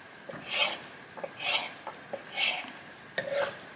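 Kitchen knife cutting squid into small pieces on a wooden chopping board: four soft cuts about a second apart, each a light tap followed by a brief scrape.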